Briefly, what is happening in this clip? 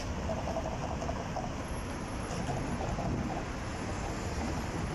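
Tram and street noise.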